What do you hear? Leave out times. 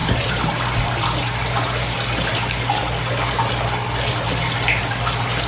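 Water running and trickling steadily in an indoor fish pond, with a low steady hum underneath.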